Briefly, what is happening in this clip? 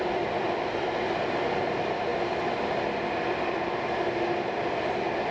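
Alstom Metropolis C830 metro train heard from inside the carriage while running: a steady loud rumble of wheels and running noise, with a whine from the electric traction motors.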